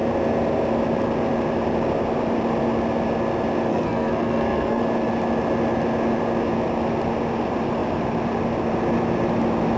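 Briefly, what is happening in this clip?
Older three-phase commercial refrigeration compressors and their condenser fans running together.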